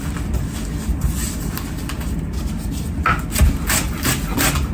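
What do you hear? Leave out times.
Chef's knife chopping fresh cilantro on a wooden cutting board.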